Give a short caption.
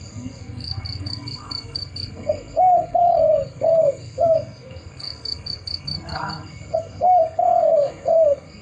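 Spotted dove cooing.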